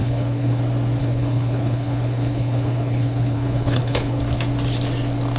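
Steady low hum, with a few faint light clicks and knocks of the laptop and screwdriver being handled about three and a half to four and a half seconds in.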